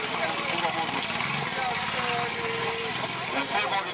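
Autocross buggy engine running as the car drives over the muddy track, heard under a voice talking.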